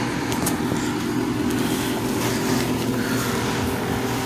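Steady low machine hum, like a running motor or appliance, with a few faint clicks near the start.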